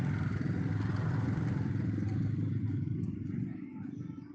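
Motorcycle engine running steadily on the move, fading away over the last second or two.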